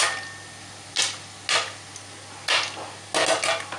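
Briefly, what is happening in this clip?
Popcorn kernels popping in a pan: sharp, irregular pops, some single and some in quick runs of several.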